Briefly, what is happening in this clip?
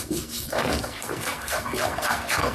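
Silicone whisk beating a thick mixture of condensed milk, cream and cocoa powder in a nonstick frying pan: a quick, uneven run of wet swishing and scraping strokes.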